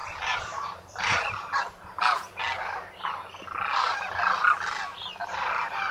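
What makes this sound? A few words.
crane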